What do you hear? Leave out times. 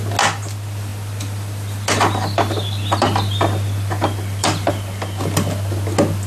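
Screwdriver and small metal hardware being handled while fitting hardware at a canoe's wooden deck plate: irregular clicks and knocks coming in short clusters, over a steady low hum.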